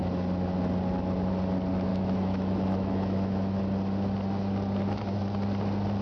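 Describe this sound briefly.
Car driving along a dirt road, heard from inside the cabin.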